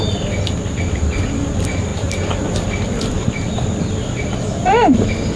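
Insects droning steadily at a high pitch, with short chirps repeating every fraction of a second and one brief falling call about five seconds in.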